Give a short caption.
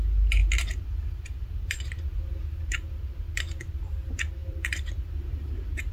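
Small metal clicks and ticks at irregular times as little hose fittings and a small open-end wrench are handled and tightened.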